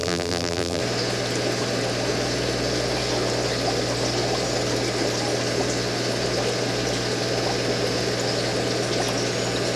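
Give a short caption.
Aquarium pump running with a steady low hum, over an even hiss of moving water.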